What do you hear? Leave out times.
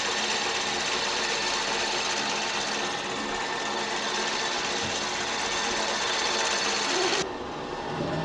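Sailboat winch ratcheting rapidly as a line is hauled in.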